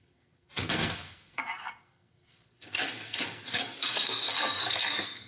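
Metal engine parts and hand tools clanking against the engine and steel workbench during disassembly. A sharp knock comes about half a second in, then a run of metallic clinks and rattles with a ringing note.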